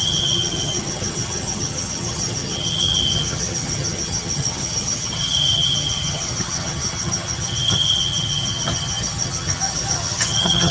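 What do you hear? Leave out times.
Steady, high-pitched insect trill, cricket-like, running without a break.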